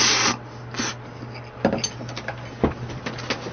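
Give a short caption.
A person slurping sauced instant noodles from a bowl.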